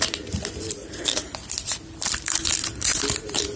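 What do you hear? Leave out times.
Plastic wrapper of a Parkhurst hockey card pack being torn open and crinkled in the hands, in several short spells of crackling.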